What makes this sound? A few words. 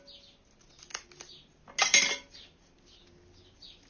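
cookware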